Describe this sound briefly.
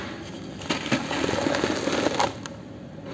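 Hands crushing lumps of crumbly cement, grit and powder crunching and trickling down into a basin. It comes in bursts.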